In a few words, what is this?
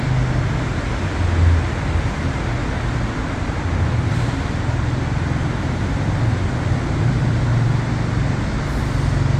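background rumble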